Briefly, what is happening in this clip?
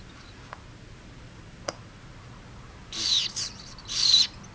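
Plastic flip-top cap of a gel tube being handled close to the microphone.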